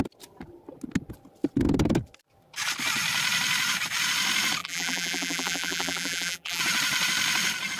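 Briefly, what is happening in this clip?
Small yellow DC gear motor of a homemade remote-controlled door lock whirring in short bursts as it drives the sliding bolt back and forth, with a few knocks among them.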